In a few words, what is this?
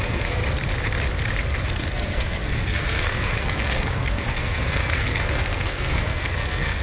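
skis on snow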